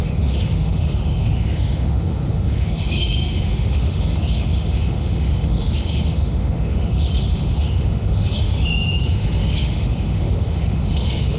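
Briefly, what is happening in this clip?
Songbirds chirping and calling in short repeated notes over a steady low outdoor rumble.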